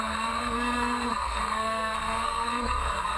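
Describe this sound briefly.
KZ2 shifter kart's 125cc two-stroke engine heard from the driver's seat at racing speed, revving hard, its pitch rising and falling again and again through the corners and gear changes.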